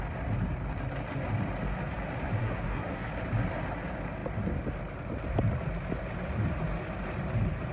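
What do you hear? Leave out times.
Heavy thunderstorm rain and wind on a car, heard from inside the cabin: a steady rushing with irregular low thuds.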